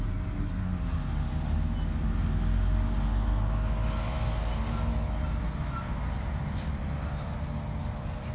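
Paramotor engine and propeller droning steadily overhead, its pitch wavering slightly and dipping a little about six seconds in, over a low rumble.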